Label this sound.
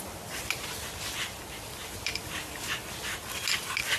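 dog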